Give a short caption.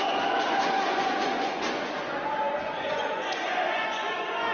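Indoor volleyball rally: repeated sharp smacks of the ball on hands and the floor.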